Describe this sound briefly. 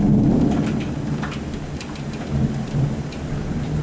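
Thunder rumbling and fading away.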